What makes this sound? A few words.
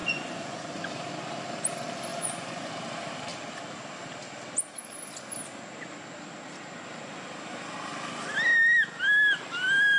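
macaque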